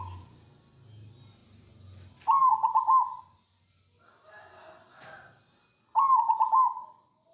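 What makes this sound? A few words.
zebra dove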